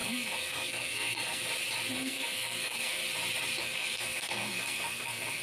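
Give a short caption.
Dried fish (shutki) frying in oil in a metal wok, sizzling steadily while a spatula stirs and scrapes it, with scattered sharp clicks of the spatula against the pan.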